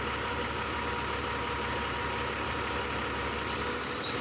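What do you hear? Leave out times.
The 15-litre six-cylinder diesel of a 2007 Peterbilt 357 crane truck idling steadily.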